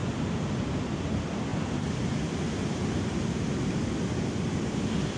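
A steady, deep rushing noise with no pitched buzz in it, with a single short click near the end.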